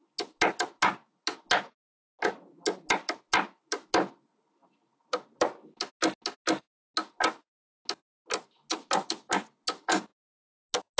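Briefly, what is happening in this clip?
Small magnetic balls clicking sharply as they snap onto one another, irregular single clicks with a few stretches of quick rattling clicks.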